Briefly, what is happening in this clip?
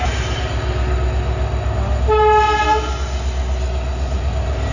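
Diesel-hauled passenger train running as it gathers speed after departure, with a steady low rumble.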